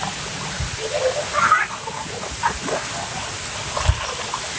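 Steady rain falling on trees and a roof, an even hiss with scattered drips. A brief, louder sound stands out a little under two seconds in.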